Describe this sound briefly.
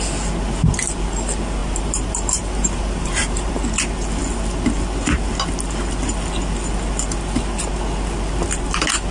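Sparse, irregular clicks and scrapes of a metal spoon against a cooked crab's shell as the roe and meat are scooped out, with quiet chewing in between.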